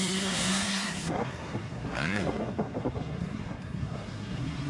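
Motocross bikes' engines revving on the track, their pitch rising and falling. About a second in the sound cuts to wind buffeting the microphone, with fainter dirt bike engines under it and one brief rising rev.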